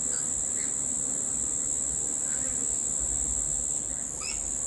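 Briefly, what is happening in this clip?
Insects droning in a steady high-pitched chorus.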